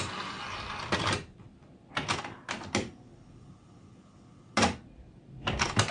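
Cassette door of a Denon cassette deck pushed shut with a click, followed by a series of sharp mechanical clicks from the deck's tape transport mechanism, with a quick cluster of clicks near the end.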